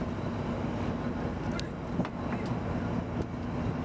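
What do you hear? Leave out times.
Fishing boat's engine running steadily.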